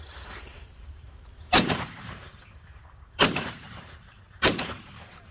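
Three shotgun shots fired at birds overhead: the second about a second and a half after the first, the third a little over a second later, each with a short echo.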